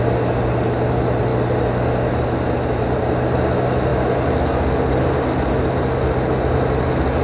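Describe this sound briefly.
CSA PS28 Cruiser's Rotax 912 flat-four engine and propeller running steadily in flight, heard inside the cockpit with the rush of air over the canopy.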